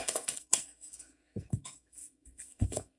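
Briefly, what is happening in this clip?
Tarot cards being handled by hand.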